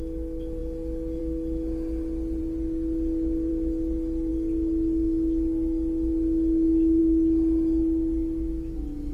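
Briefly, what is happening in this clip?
Crystal singing bowls sung with a wand.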